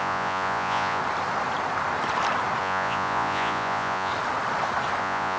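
Small waves lapping gently at a lake shore: a steady soft wash of water with a few faint tiny splashes.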